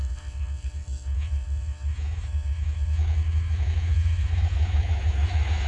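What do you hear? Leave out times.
Low, steady rumble of a diesel freight train.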